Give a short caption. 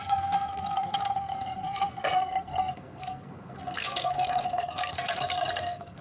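Cooking oil poured from a bottle held high into a copper saucepan.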